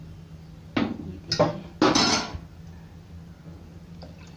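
Sharp clinks of a vessel or utensil against a stainless steel pressure cooker, three times in the first two and a half seconds, the last one loudest and briefly ringing. Near the end, a faint trickle of water being poured into the cooker.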